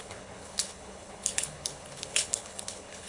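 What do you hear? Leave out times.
Paper being folded and creased by hand: scattered light crinkles and taps over a faint steady hum.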